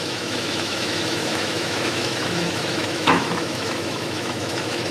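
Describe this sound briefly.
Tomatoes and whole spices sizzling steadily in hot oil in a kadai. A metal spatula stirs and scrapes through them, with a few sharp knocks against the pan.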